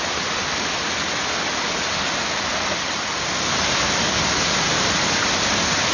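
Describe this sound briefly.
Steady rushing of a mountain stream and waterfall pouring over granite ledges.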